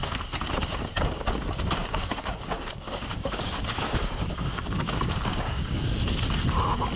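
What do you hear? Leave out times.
Mountain bike ridden fast downhill.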